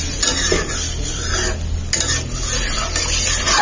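A metal spatula stirs and scrapes through carrot and potato curry in an aluminium karahi, with a few sharp scrapes against the pan. Under it the hot, watery gravy hisses steadily.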